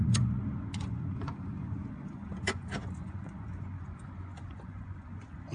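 Sharp light metallic clicks of a screwdriver and screw-type hose clamp as a coolant hose is worked onto a car's thermostat housing, with a few louder clicks about half a second in and near three seconds. A low steady hum fades out in the first second and a half.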